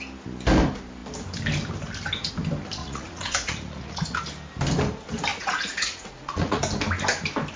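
Hands sloshing peeled yam pieces around in a stainless steel sink basin full of water, washing them, with irregular splashes and knocks.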